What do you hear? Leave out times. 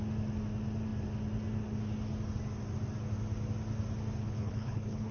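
Vehicle engines idling in slow traffic: a steady low engine hum over road-traffic noise, unchanging throughout.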